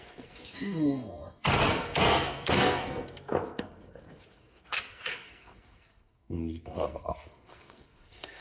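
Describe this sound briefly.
Hammer blows on the front hub and steering knuckle of a Yamaha Grizzly 660 ATV, knocking the seized parts loose.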